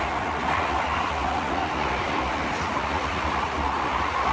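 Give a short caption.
Tokyo Metro Chiyoda Line subway train running, heard from inside the car.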